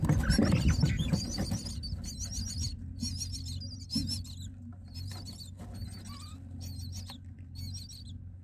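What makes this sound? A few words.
bird chicks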